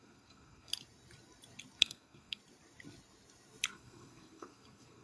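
A handful of faint, short clicks and smacks close to the microphone, scattered irregularly, the loudest a little over one and a half seconds in.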